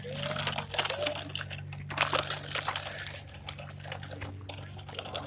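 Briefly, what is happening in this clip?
Footsteps crunching irregularly on a gritty, gravel-strewn road surface, over a faint steady low hum.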